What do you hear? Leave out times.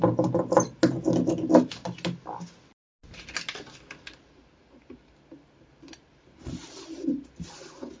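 Hand leather roller pressed and rolled back and forth over leather, a rubbing, scratchy sound in repeated strokes.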